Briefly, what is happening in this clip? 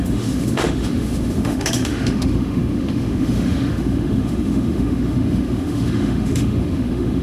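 Irregular small clicks and taps of a screwdriver and tweezers on the plastic shell and parts of an opened Logitech G Pro Wireless mouse, over a steady low background hum.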